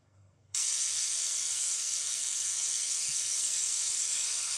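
Stovetop pressure cooker's weight valve whistling: steam starts hissing out suddenly just under a second in and keeps on steadily. This is the fifth whistle, the sign that the dal inside is cooked.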